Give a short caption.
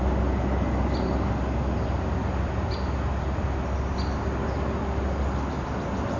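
Small birds chirping.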